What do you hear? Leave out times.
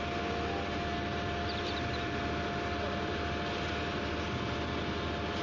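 Concrete mixer truck running steadily while its drum discharges concrete down the chute: a constant engine hum with a steady whine held throughout.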